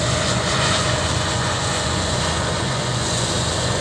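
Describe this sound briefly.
Canadian Pacific GE ES44AC and EMD SD70ACu diesel-electric locomotives passing at work, a loud deep engine drone with a slow throb.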